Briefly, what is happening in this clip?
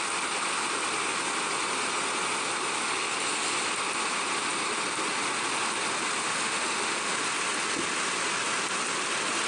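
Emergency vehicles idling in the rain: a steady hiss of rain on wet pavement over a low engine hum.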